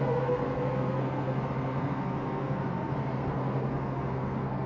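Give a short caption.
A Madrid Metro train pulling out of the station over a steady low hum.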